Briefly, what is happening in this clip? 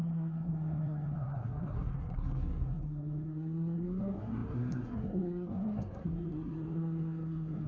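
McLaren 540C's twin-turbo V8 heard from inside the cabin at track speed. It repeatedly climbs in pitch under acceleration and drops back at each gear change.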